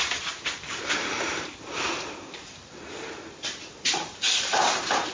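Soft handling noises: faint rustling and a few short knocks, a cluster of them about four seconds in, as objects and craft packaging are picked up and moved around a table.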